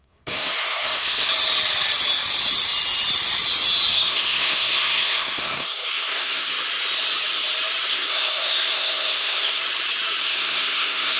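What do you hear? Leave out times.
A workshop tool running continuously with a steady hiss and a faint wavering motor tone.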